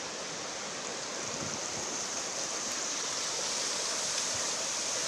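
Floodwater flowing and churning through a flooded street: a steady rush of water.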